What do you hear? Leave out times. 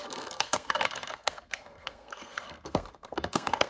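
Toy blind-bag packaging crinkling and tearing as it is opened by hand: dense, irregular crackles.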